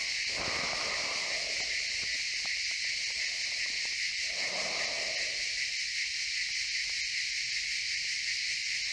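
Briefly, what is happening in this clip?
Steady, unbroken chorus of cicadas, a high-pitched drone that does not let up.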